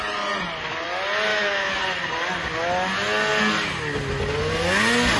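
Polaris snowmobile engine revving, its pitch rising and falling with the throttle, growing louder and higher toward the end.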